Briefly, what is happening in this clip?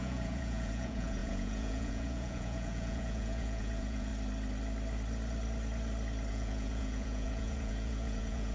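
Porsche 987 Cayman's 2.9-litre flat-six cold-starting, heard at its twin tailpipes.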